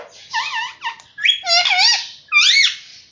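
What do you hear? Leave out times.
Indian ringneck parakeet chattering.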